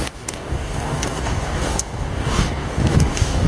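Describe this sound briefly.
Door latch and handle clicking.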